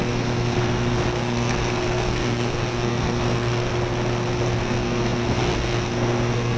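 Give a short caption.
Electric motor and propeller of an E-flite Apprentice RC trainer plane in flight, a steady buzzing hum heard from a camera on the airframe under a loud rush of air over the microphone.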